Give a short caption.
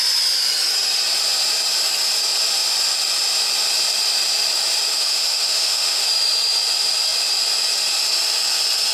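Brazing torch burning on a copper pipe.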